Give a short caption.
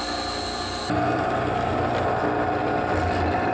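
Hollow-chisel mortiser running, its square chisel plunging into a wooden table leg to cut mortises.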